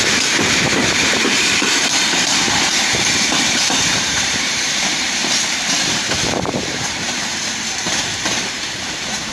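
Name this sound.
train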